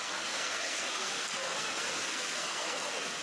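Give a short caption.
Heavy thunderstorm downpour pelting a paved street, a steady dense hiss of rain hitting pavement and standing water.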